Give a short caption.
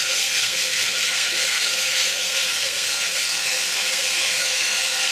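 Hand sanding block with sandpaper rubbed back and forth over a wooden box coated in oil-based paint, a steady scratchy hiss of continuous strokes. The lumpy two-coat base coat is being sanded level, down towards the bare wood.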